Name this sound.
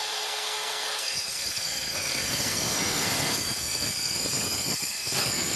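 circular saw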